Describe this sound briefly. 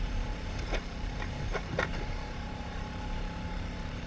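Honda 450 ATV's single-cylinder four-stroke engine running under way, its pitch changing with the throttle.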